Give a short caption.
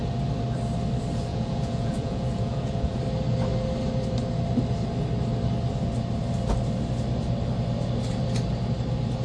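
Steady cabin noise of an N700 series Shinkansen car running at reduced speed under a heavy-rain speed restriction: a constant low rumble with two steady whining tones over it, and scattered faint ticks.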